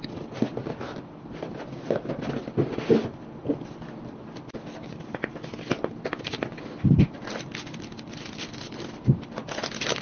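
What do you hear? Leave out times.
Clear plastic packaging bags crinkling and rustling as they are handled and opened, with scattered clicks and knocks of small items and the box being set down on a table.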